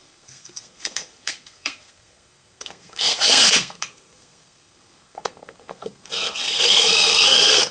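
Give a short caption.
Cordless drill-driver running screws into a chainsaw's plastic top cover: a short run of the motor.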